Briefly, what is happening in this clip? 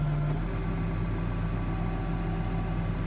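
Tractor engine running steadily at a constant speed, heard close from the operator's seat.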